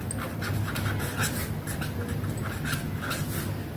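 Pen writing on ruled notebook paper: a run of short, irregular scratching strokes as letters are written, over a low steady hum.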